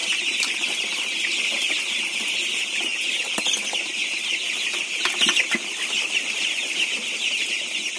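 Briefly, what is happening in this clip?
A large flock of 15-day-old broiler chicks peeping all together in a dense, steady chorus, with a few brief knocks over it.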